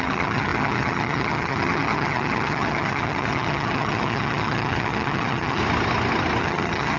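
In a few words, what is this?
bus engine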